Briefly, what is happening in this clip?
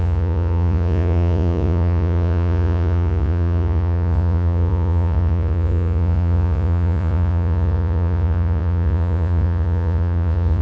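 Engine of a sidewalk snow-clearing machine running at a steady speed, heard from inside its cab as a loud, even, low drone.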